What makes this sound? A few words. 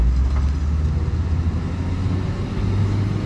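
construction machinery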